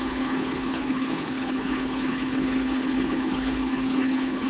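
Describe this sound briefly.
A steady machine hum with one constant low tone and a faint hiss above it, unchanging throughout.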